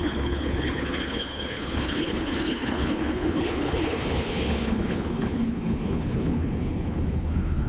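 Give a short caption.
CAT 304E CR mini excavator's diesel engine running steadily as its steel bucket digs into rocky soil around a stump.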